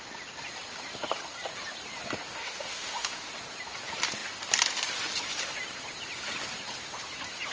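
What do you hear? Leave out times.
Chickens clucking quietly, with short bursts of rustling noise in between.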